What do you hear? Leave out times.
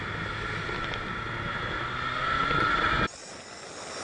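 Motorcycle engine running in traffic.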